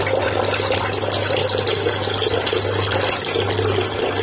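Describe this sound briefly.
Water running steadily in an aquarium over a low pump hum; the hum drops out briefly a few times.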